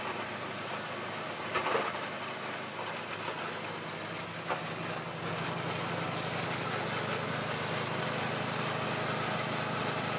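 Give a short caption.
A small 6.5 hp petrol engine runs steadily, driving a grass chopper on a feed-processing machine.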